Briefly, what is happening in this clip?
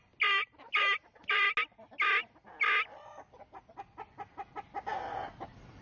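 Pearl gray guinea keet, a young helmeted guineafowl, calling loudly in protest at being held.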